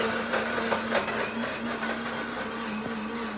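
Electric mixer grinder with a stainless steel jar running at a steady pitch, then spinning down and stopping near the end.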